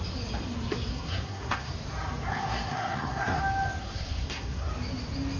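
Chickens calling faintly in the background, short clucks and calls, over a steady high-pitched insect buzz that breaks off about four and a half seconds in.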